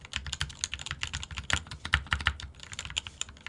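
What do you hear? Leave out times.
Typing on a custom 60% mechanical keyboard: lubed Gateron Black Ink linear switches on a brass plate in a frosted acrylic Tofu case, with XDA keycaps.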